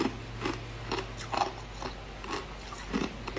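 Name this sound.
ice chewing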